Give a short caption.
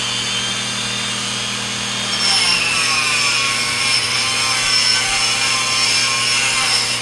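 Small handheld rotary tool with a fine wire-wheel brush whining steadily as it scrubs the edge-connector contacts of a Ford EEC-IV engine computer clean.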